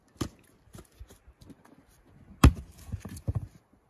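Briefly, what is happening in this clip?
Axe chopping firewood on a block.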